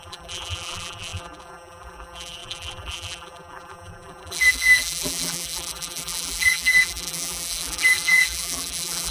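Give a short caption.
Chestnut-winged cuckoo calling.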